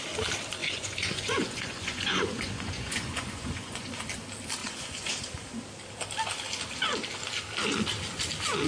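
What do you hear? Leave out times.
Porcupines eating peanuts: faint crunching and clicking of chewing.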